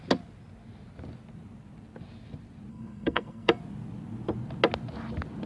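Handling noise: a scattering of small, sharp clicks and taps from fingers on the hard plastic of a toy car, more of them in the second half, over a faint low steady hum.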